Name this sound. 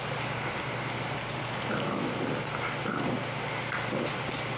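puppy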